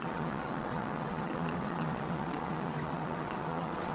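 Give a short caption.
Steady background ambience: a faint hiss with a fast, high-pitched pulsing trill, a few faint short chirps and several light clicks.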